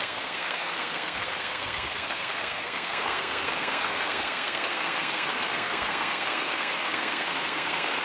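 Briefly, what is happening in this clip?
Water from a snowmelt-fed transient waterfall pouring and splashing down rock cliffs as a steady rush.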